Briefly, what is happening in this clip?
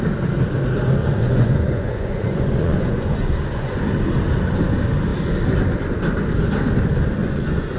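Container freight train's wagons rolling past on the track, a steady rolling noise without breaks.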